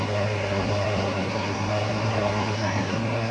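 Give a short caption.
Hitachi Zaxis 210 hydraulic excavator's diesel engine running steadily while it works, with several sharp knocks along the way.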